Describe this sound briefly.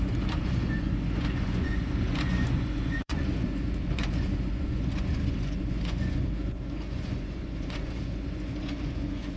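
Ford New Holland 7840 tractor's six-cylinder diesel running steadily while pulling a working New Holland Hayliner 370 small square baler, with a regular knocking from the baler as it packs hay into bales.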